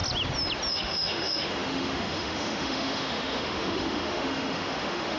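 A small songbird singing a short, quick phrase of high chirps and falling notes in the first two seconds, with a few fainter notes after. The bird sings over a steady outdoor background hiss.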